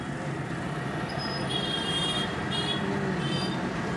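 Busy street ambience: a steady hum of traffic and crowd noise. A few short, high, thin tones come and go about two and three seconds in.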